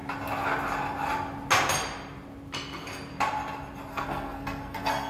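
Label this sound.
welding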